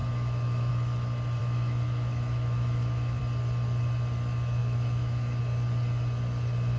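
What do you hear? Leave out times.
Bryant heat pump outdoor unit running steadily, a constant low hum with a fainter hiss above it and no change in pitch or level.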